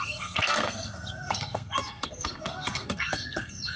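A bamboo eel trap is shaken and knocked over a plastic basket, sending snail shells and eels clattering out in a string of sharp clicks and knocks, loudest about half a second in. Birds call throughout.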